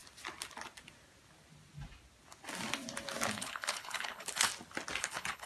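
Gift wrapping paper crinkling and rustling as the wrapped present is pressed and pulled at. A few faint crackles at first, then denser and louder crinkling from about halfway through.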